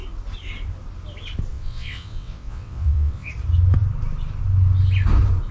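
Young chickens in a brooder cheeping in short, scattered calls. A low rumble swells in about halfway through and is the loudest sound until near the end.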